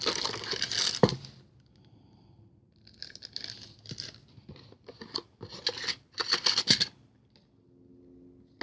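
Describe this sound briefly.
Cardboard model box being opened and its plastic packaging rustling, crinkling and tearing in irregular bursts.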